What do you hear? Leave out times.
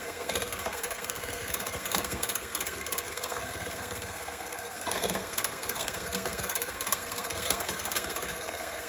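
Electric hand mixer running steadily, its beaters whipping egg, sugar and melted-butter batter in a plastic bowl, with a constant motor hum.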